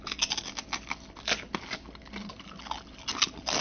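Tortilla chips dipped in queso being bitten and chewed: a run of irregular crisp crunches, with clusters in the first second and again near the end.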